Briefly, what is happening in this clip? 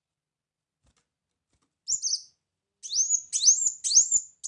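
Ruby-cheeked sunbird (kolibri muncang) singing.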